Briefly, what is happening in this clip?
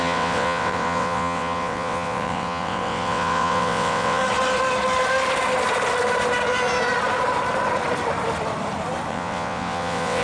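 Small radio-controlled speedboat's motor running at high speed, a steady high-pitched whine with slight wobbles in pitch.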